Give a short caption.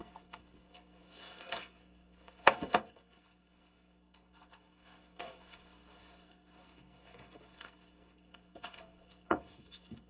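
Pie-making handling sounds.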